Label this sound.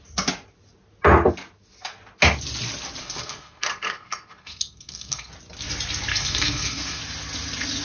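water tap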